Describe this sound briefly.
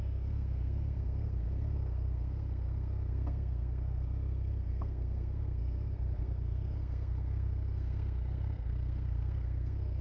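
Motorcycle engine idling steadily with a deep, even rumble, heard close up from on the bike.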